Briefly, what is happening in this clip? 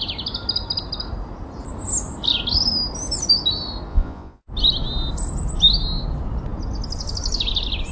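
Songbird singing a steady run of short, high phrases of chirps and whistled sweeps, one after another with short gaps.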